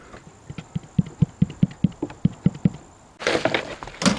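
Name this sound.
knocking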